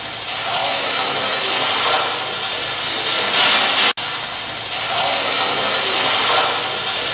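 Scratchy static and rasping noise from a handheld spirit box (ghost box) of the Geoport kind, a short recording played twice in a row, each pass ending in a louder hiss and cutting off abruptly. The investigators take a voice in it to be saying 'Why are you going home?'.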